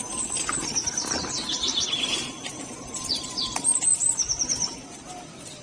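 Small songbirds calling in woodland: scattered high chirps, quick runs of repeated notes and a few short falling trills.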